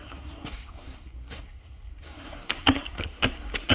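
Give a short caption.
Porta-power hand hydraulic pump being pumped by its handle to push oil out to a 10-ton ram.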